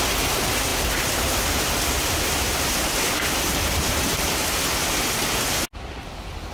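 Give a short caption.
Heavy rain falling steadily, a dense hiss with the odd sharper drop tick.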